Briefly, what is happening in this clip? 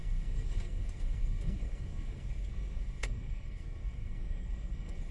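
Car driving slowly, heard from inside the cabin as a steady low rumble of engine and tyres.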